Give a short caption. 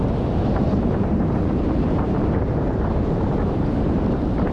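Wind buffeting the microphone of a pole-held camera while skiing downhill.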